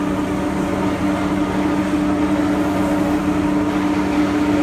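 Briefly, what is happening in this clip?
Pillow filling machine running with a steady mechanical hum and whir.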